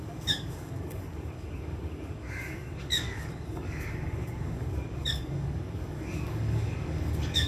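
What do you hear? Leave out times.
Rose-ringed and Alexandrine parakeets calling.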